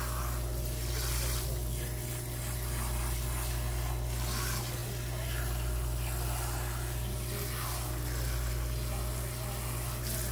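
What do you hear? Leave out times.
Water spraying from a salon shampoo-bowl hand sprayer onto hair and splashing into the sink basin, a steady hiss, over a steady low hum.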